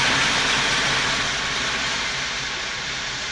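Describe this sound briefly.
Steam locomotive's blow-off valve venting steam: a loud, steady hiss that slowly dies away.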